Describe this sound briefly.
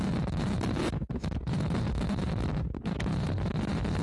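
BMP infantry fighting vehicle fording a river: its engine hums steadily under sloshing, gurgling water, with scattered sharp knocks.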